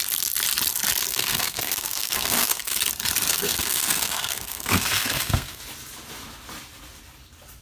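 Clear plastic shrink wrap being pulled off a Blu-ray case and crumpled in the hands, crinkling and crackling for about five seconds before dying down to faint rustles.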